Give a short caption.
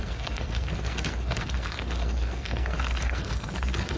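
Pram wheels and footsteps crunching steadily on a gravel path, a dense crackle of small stones with a low rumble under it.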